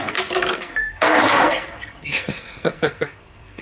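A hammer knocking on a sheet-metal panel, with a loud clattering crash about a second in as a plastic baby doll is knocked off its feet and lands on the metal, followed by a few lighter knocks.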